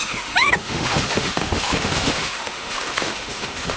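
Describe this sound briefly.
Fast whitewater river current rushing and splashing close around a kayak, with paddle strokes in the water.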